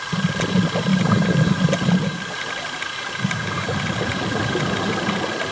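Scuba divers' exhaled bubbles from open-circuit regulators, heard underwater: a low bubbling rumble in two breaths, the first starting just under half a second in and the second about three and a half seconds in, over a faint steady high tone.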